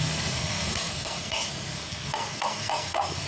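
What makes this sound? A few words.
hammer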